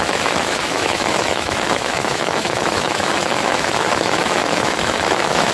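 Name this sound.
rain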